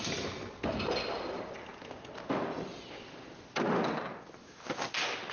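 Heavy wooden doors being shut, a series of knocks roughly a second apart, the loudest about four seconds in.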